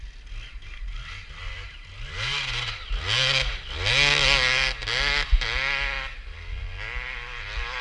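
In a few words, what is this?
motorcycle engine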